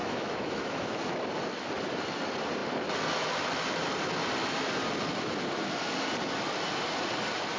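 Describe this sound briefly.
Fendt tractors' diesel engines running under load on a grass silage clamp.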